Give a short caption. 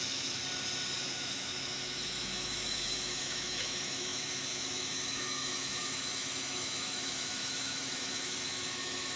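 TIG welding arc on the root pass of a steel pipe joint.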